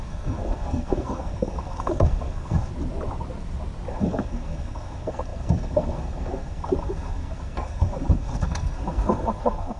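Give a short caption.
Water lapping against an aluminium boat hull with wind noise, broken by scattered sharp knocks and clunks as a fish is handled in a landing net at the gunwale.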